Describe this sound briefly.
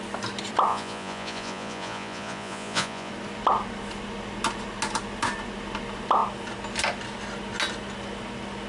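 Light clicks and taps of metal parts and cable plugs as a DVR's sheet-metal case, board and wiring are handled and fitted back together.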